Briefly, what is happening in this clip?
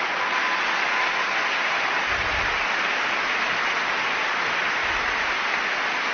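A large arena crowd applauding steadily.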